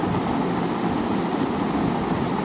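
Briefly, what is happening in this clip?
A steady, even hiss of background noise with no distinct strokes.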